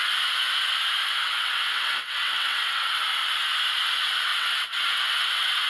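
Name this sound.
spray can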